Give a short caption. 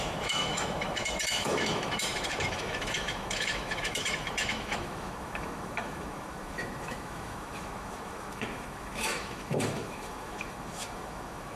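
Hand tools and timber handled on a wooden workbench.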